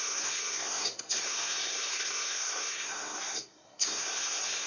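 Flux-core MIG welding arc at minimum wire feed and low power, hissing and crackling steadily and cutting out twice briefly, about a second in and again near the end, over a low steady hum. The wire is feeding poorly, which the welder puts down to the wire welding itself to the contact tip.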